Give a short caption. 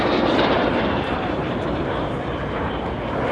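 Aero L-39 Albatros jet trainer's turbofan engine during a low display pass: a loud rush of jet noise with a high turbine whine that falls in pitch as the jet passes.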